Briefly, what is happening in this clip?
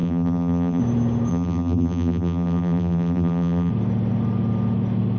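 Dump truck's diesel engine idling steadily as the truck creeps slowly in reverse with the clutch locked.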